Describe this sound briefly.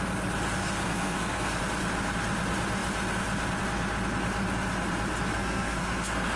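Fishing boat's engine running steadily under way.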